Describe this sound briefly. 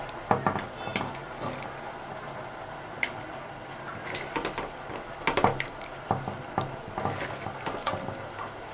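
Small whole fish, tomato, onion and green chillies being mixed by hand with spice paste in a pan: wet squelching and slapping, with irregular knocks against the pan.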